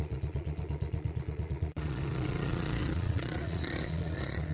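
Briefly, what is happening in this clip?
Royal Enfield Bullet 350's single-cylinder engine exhausting through a short, unfiltered bottle silencer with a switch-operated valve.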